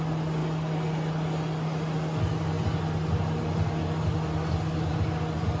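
Steady mechanical drone with a low hum and a hiss over it; from about two seconds in, irregular low thumps come in under it.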